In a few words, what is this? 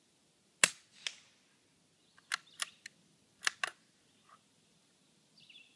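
rifle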